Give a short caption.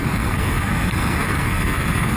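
Wind rushing over the camera microphone of a paraglider in flight, a low rumble that swells and fades in gusts.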